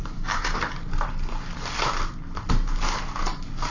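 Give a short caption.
Hockey card pack wrappers and box cardboard being handled, torn open and crinkled in a run of irregular crackles and rustles.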